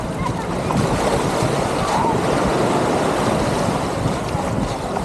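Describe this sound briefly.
Small waves washing onto a sandy shore, with wind buffeting the microphone and the distant chatter and calls of a crowded beach.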